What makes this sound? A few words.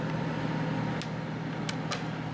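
hum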